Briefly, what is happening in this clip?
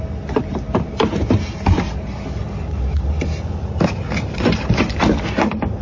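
Handling noise from a hard plastic inspection-camera case and its coiled cable: scattered clicks, knocks and rattles as it is opened and the cable lifted out, over a steady low rumble.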